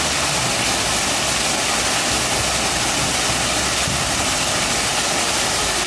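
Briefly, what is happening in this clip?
Steady rushing of water, an even hiss that holds at one level without a break.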